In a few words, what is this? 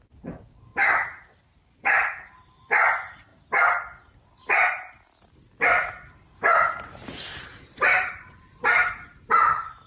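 dog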